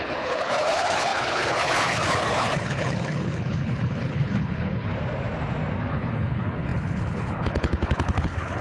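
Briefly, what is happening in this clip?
Jet noise from a Panavia Tornado GR4's twin RB199 turbofans on a low pass.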